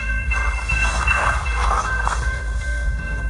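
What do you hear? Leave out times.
Railroad grade-crossing warning bell ringing in rapid, evenly repeated dings over a steady low rumble from the freight train.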